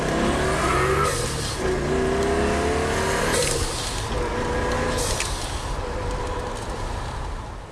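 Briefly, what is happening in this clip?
Twin-turbocharged V8 of a 1957 Chevrolet Bel Air accelerating through the gears, its engine note climbing and dropping back several times.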